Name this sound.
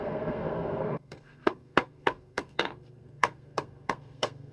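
hammer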